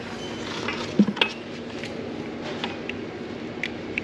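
Big-box store background hum with scattered light clicks and clinks, and a sharper knock about a second in.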